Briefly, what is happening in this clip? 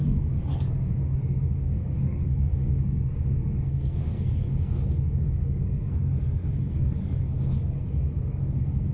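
Passenger train running at speed, heard from inside the carriage: a steady low rumble with a few faint clicks over it.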